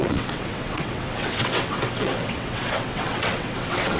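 Paper flashcards being handled and swapped: faint scattered rustles and small taps, with a low thump a little over four seconds in and a sharp click at the end.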